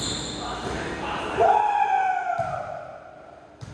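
Indoor pickup basketball game: a ball bouncing on the court, with a short high sneaker squeak just after the start. Near the middle a player gives a long, loud call that rises briefly and then falls slowly in pitch, echoing in the hall.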